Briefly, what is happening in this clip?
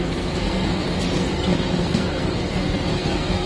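Steady engine and road noise of a city bus, heard from inside the passenger cabin.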